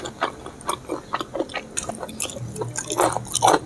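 Close-miked chewing of spicy stir-fried squid: a run of small, wet mouth clicks, with a few louder ones near the end.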